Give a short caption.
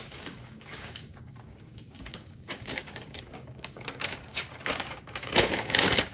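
A mold liner being peeled off a loaf of cold-process soap.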